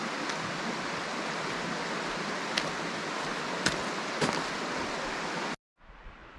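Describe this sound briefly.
Steady rush of a river flowing over rocks, with a few sharp taps of trekking poles on tarmac.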